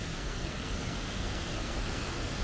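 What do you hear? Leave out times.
The River Braan's waterfall and rapids rushing steadily over rocks, a continuous loud wash of water.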